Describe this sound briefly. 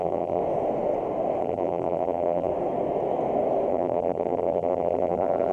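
Steady running noise of a model train heard from a camera riding on it: wheels rolling along the rails with motor and gear drone, an even rushing rumble.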